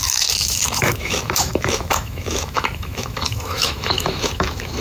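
A bite into a crisp piece of fried chicken, a loud crunch just after the start, followed by chewing with many short, irregular crunches.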